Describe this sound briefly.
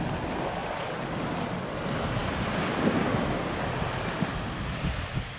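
Surf breaking and foaming up the shore of a sand beach, with wind buffeting the microphone.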